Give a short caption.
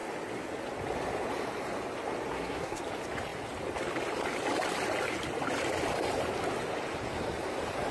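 Steady wash of sea water over rocks.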